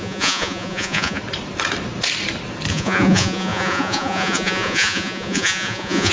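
Cooked spiny lobster tail shell being cracked and pried apart by hand: a run of sharp, irregular cracks and snaps of the hard shell, several seconds apart.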